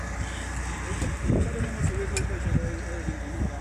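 A steady low rumble under the voices of several people talking.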